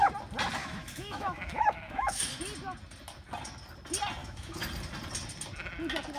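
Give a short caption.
A large mob of sheep bleating over and over, many overlapping calls, while being worked through steel yard pens.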